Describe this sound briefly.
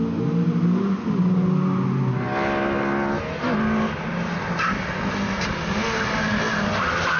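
Honda Civic hatchback race car's four-cylinder engine revving hard, its pitch climbing and dropping again and again through gear changes and lifts for corners, with tyre squeal as it slides through the bends.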